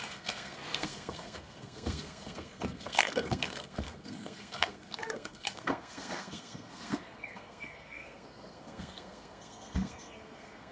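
Goats moving about a straw-bedded shed: irregular clatter and knocks of hooves on the wooden floor and rustling straw, with a few louder thumps, the loudest about ten seconds in.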